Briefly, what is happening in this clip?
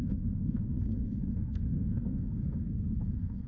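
Steady low rumble of wind on the microphone and water against a kayak's hull.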